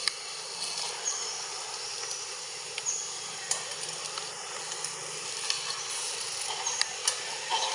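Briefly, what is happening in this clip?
Steady high outdoor hiss, like insects, with scattered sharp clicks and a few brief high chirps; no monkey cry is heard.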